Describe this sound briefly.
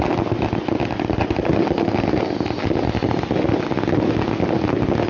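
Consumer fireworks going off in a continuous barrage: dense rapid crackling and popping of firecrackers and small bursts, with several short whistles falling in pitch scattered through.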